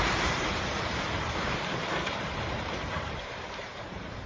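Rumble of a multi-storey building collapsing in a demolition, with debris still coming down; loud at first and fading steadily away.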